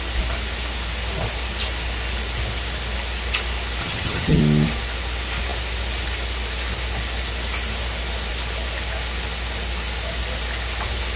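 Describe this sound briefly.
Food frying in hot oil with a steady sizzle.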